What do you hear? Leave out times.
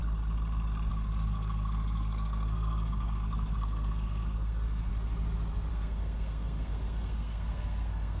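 A 2002 Chevrolet Corvette's LS1 V8 idling steadily, a constant low rumble.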